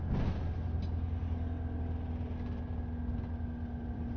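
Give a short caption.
Cabin noise inside an Optare Solo SR single-deck bus on the move.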